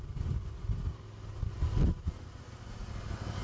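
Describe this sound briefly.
Side-by-side UTV's engine running low and steady while driving, heard from the open cab.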